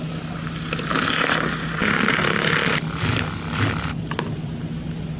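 Handheld battery milk frother whisking milk in a ceramic mug: a hissing, frothy whir, loudest from about a half to two and a half seconds in, followed by a couple of light ticks.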